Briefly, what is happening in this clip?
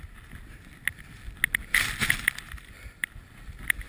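Skis running through deep powder snow, a steady muffled rush with wind on the action camera's microphone, broken by many small knocks and clicks.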